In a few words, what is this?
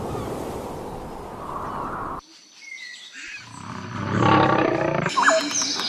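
lion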